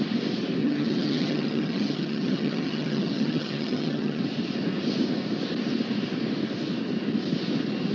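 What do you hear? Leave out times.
Steady rumble and hiss of Starship SN8's Raptor methane rocket engines firing during powered ascent.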